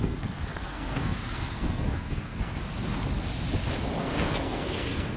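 Wind buffeting the microphone over water rushing and splashing along the hull of a motorboat under way. The spray hisses louder just at the start and again around four and a half seconds in.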